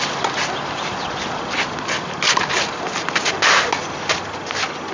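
Tennis ball struck with rackets on a clay court, heard from a distance as a few sharp pops as the point is served and played, with shoes scuffing and sliding on the clay between them.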